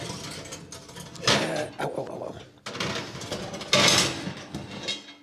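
Heavy cast iron turkey pan being slid out of an electric oven: a few scrapes and clanks of iron against the metal oven rack, the loudest about three and a half seconds in.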